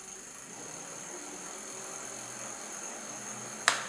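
E-bike rear hub motor running steadily under throttle, a hiss with a thin high whine over it. A single sharp click comes near the end.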